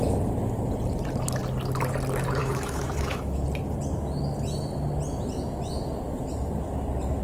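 Shallow brook water trickling over rocks and gravel, a low steady wash. Brief high chirps repeat through the second half.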